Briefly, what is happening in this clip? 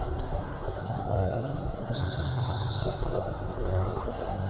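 Basketball bouncing on a hardwood court during a game, with voices of players and spectators echoing through a large gym.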